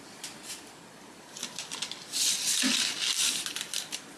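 Parchment paper crinkling and scraping as a piece of baked sheet pancake is cut and lifted off it, with scattered small clicks. The crinkling grows loudest in a stretch past the middle.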